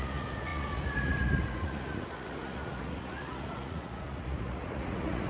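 New York City subway train slowing down: the traction motors' whine falls steadily in pitch over a low rumble of wheels on rail.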